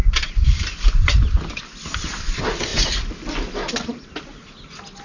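Chickens clucking, with a few light clicks and knocks from work on a wooden frame.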